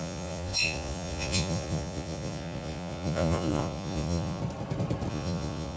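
A metal utensil clinks against a stainless steel saucepan while stirring vegetables in water, with a sharp ringing clink about half a second in and a lighter one shortly after. Around three and a half seconds in, a glass pot lid is set down on the pan with a few knocks, over a low steady background.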